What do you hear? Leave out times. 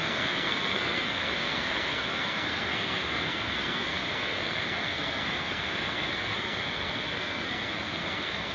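Steady rushing of a mountain creek tumbling over cascades, a constant even roar of water with no breaks.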